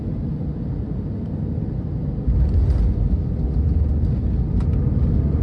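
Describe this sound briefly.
Cabin noise of an Airbus A319-100 heard from over the wing: a steady rush of engines and airflow on short final.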